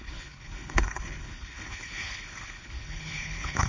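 Kiteboard riding across choppy sea: a steady low rumble of water and wind on the camera, broken by sharp knocks about a second in and again near the end as the board hits the chop.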